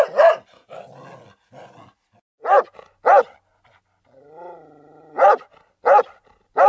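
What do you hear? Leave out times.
Puppy yapping.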